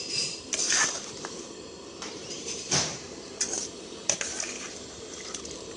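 Metal ladle and steel bowl clinking and knocking against an aluminium cooking pot as the porridge is stirred and young palm seeds are tipped from the bowl into the pot: several sharp clinks, the loudest about half a second in and about two and a half seconds in, over a steady low rush.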